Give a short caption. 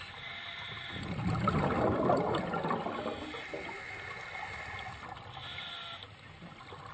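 A scuba diver breathing underwater through a regulator.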